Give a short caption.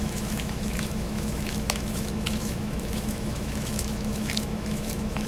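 A metal spoon stirring and mashing a thick, wet filling of shredded chicken, refried beans and salsa in a plastic bowl: squishing with irregular clicks of the spoon against the bowl, over a steady low hum.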